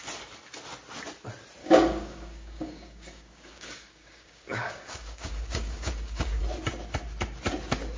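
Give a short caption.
Irregular metallic knocks, clicks and rubbing as the stiff decompression lever on an old Lister diesel engine is worked by hand.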